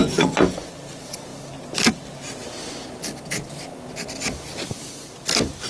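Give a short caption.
Light handling sounds of marking stud layout on a wooden wall plate: pencil and speed square rubbing and scratching on the lumber.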